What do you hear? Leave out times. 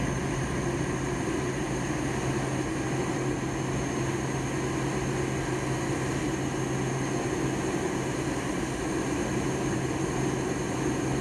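Steady engine and airflow noise inside the cabin of a McDonnell Douglas DC-9-51 climbing after takeoff, its rear-mounted Pratt & Whitney JT8D turbofans at climb thrust. A few thin steady whines sit over the even rushing noise, which holds level throughout.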